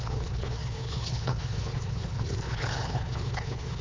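An engine running steadily in the background, a low even rumble, with a few faint clicks over it.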